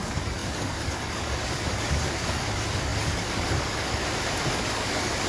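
Heavy rain pouring down onto a van's roof, heard from inside the van as a steady hiss.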